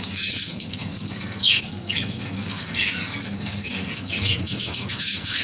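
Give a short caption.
Budgerigars calling: many short, scratchy high-pitched chirps in quick succession, from the chicks being handled and the budgies around them.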